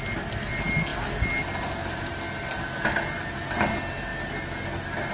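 Forklift engine running steadily with its reversing beeper sounding in short high beeps during the first second or two.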